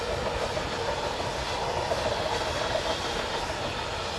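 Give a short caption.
Freight train of open coal wagons rolling past: a steady rumble and clatter of steel wheels on rail, swelling slightly as groups of wagons go by.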